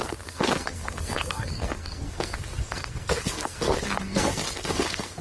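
Footsteps of someone walking along a dry dirt track, a steady run of short scuffing steps.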